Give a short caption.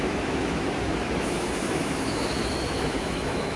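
R62A subway cars of a (1) train rolling along the platform, a steady rumble of wheels and motors.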